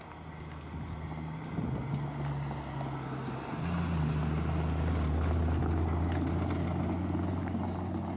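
Maserati Spyder's 4.2-litre V8 running at low revs as the car pulls away at walking pace and rolls past, with tyre rumble on cobblestones. It grows loudest about halfway through as the car goes by, then fades as it drives off.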